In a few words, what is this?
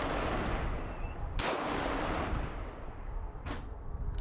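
gunshot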